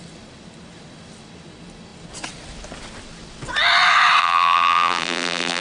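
A karateka's kiai: a loud, held shout of about a second, marking the last technique of the kata. A single sharp snap comes a little past two seconds in. Just after the shout, applause from the crowd swells up.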